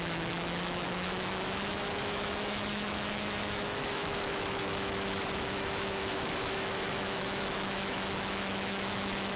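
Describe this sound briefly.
Engine and propeller of a Super Sportster RC model airplane heard close up from on board, running at a steady high pitch under a loud rush of air.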